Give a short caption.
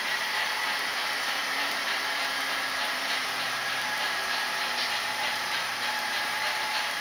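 HO scale model freight train rolling past on the track.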